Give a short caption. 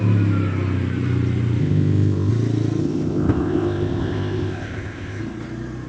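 A motor vehicle engine passing by.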